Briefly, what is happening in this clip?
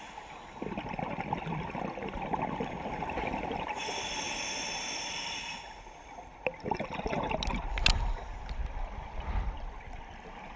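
Scuba diver breathing through a regulator underwater.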